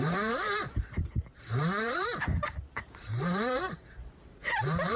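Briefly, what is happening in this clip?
A sleeping cat snoring.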